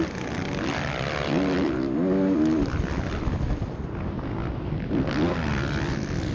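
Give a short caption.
Motocross bike engine revving up and falling back again and again as it is ridden hard around a dirt track, heard close from a helmet camera.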